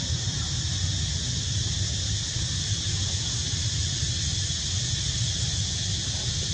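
Steady, high-pitched drone of insects in the trees, unbroken throughout, over a low steady rumble.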